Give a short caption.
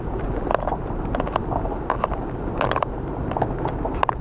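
Car moving slowly along a snow- and slush-covered lane, heard from inside the cabin: a steady low rumble of the engine and tyres.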